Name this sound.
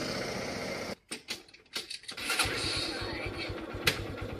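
motorcycle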